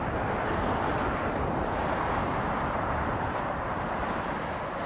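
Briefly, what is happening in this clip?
Motorway traffic: tyre noise and engines of lorries and cars driving past, the noise swelling several times as vehicles go by.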